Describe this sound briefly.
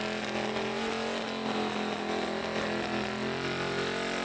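Supercharged, twin-turbocharged Ford Cortina engine held at high revs through a burnout, spinning the rear tyres.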